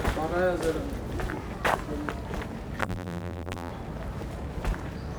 Bergfriedstraße, Berlin, Germany - Backyard reverb – so much that sirens becomes continuous
A walk recording through the Hinterhof on the map, voice reverberate in the tunnel under the apartment blocks. A robin sings - good to hear they've started again after their summer/early autumn break. The acoustics in here are so strong that sirens sounds merge into a continuous tone.